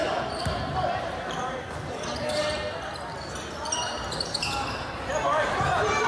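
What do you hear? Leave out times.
Basketball game in a gymnasium: a basketball bouncing on the hardwood court, with indistinct voices of players and spectators throughout.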